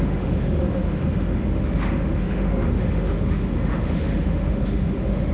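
Steady low room hum with a thin constant tone over it, and a few faint scattered clicks and rustles.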